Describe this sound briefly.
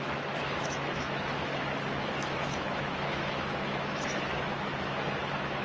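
Shallow river water running over a stony bed: a steady rushing ripple with small high plinks and splashes now and then. A low steady hum sits underneath.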